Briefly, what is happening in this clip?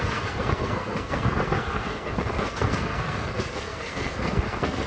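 A MEMU electric multiple-unit train running, heard from an open door: a steady rumble of wheels on rail, with a few sharp clacks as the wheels cross rail joints and points.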